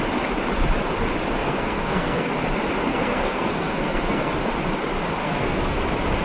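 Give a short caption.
Steady rush of river water flowing past, the river running high with water released from a dam upstream.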